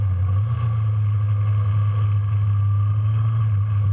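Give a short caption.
Kawasaki ZRX1200's inline-four engine heard onboard while riding.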